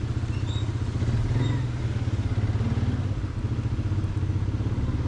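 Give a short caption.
Motorcycle engine running steadily at low speed in slow traffic, with road and wind noise on the helmet microphone.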